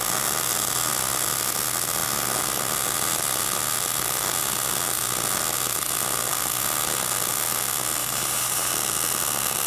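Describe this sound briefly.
MIG welding arc burning steadily as ER70S-6 solid wire, 0.045 in, is fed into the joint between a hydraulic cylinder rod and its rod eye.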